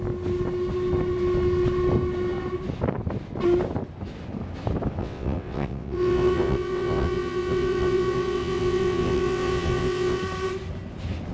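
Steam whistle of Sri Lanka Railways B1A locomotive No. 251 blowing, heard from its tender. There is a long steady blast of about three seconds, a short toot, then a second long blast of about four and a half seconds, all over the clatter of wheels on the rails.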